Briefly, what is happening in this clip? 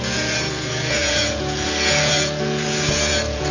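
Electric angle grinder with an abrasive disc grinding the steel of a leaf-spring knife blade: a harsh, steady grinding hiss that dips briefly several times as the disc is worked along the blade in passes.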